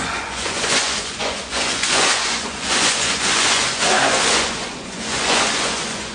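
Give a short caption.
Bubble wrap and plastic sheeting crinkling and rustling in irregular bursts as it is pulled off a new bucket race seat and bunched up.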